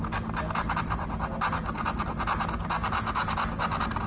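A plastic scratcher tool scraping the latex coating off a scratch-off lottery ticket, in quick, rapid back-and-forth strokes, several a second.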